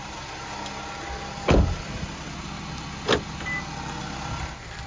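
A car door shutting with a heavy thump about two seconds in, followed by a smaller sharp click about a second and a half later, over a steady low hum.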